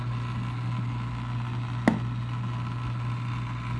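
Steady low hum of the aquarium's running pump equipment under a faint hiss, with one sharp plastic click about two seconds in as the tank's hood parts are handled.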